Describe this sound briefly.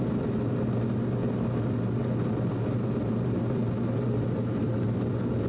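Steady low hum of a machine motor running in a metalworking shop, constant throughout. A few light clicks sound from metal tools, a handful over the half-minute.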